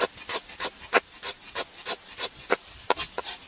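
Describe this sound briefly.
A cleaver slicing lemongrass stalks into thin rings on a wooden chopping block.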